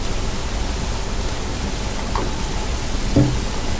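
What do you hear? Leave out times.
Steady hiss of an open microphone's background noise with a faint low hum, and a single brief click late on.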